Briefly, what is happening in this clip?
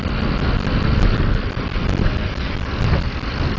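Wind buffeting the microphone and tyres rolling on pavement while riding a bicycle along a road.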